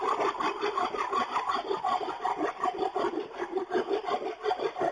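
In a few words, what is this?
hand saw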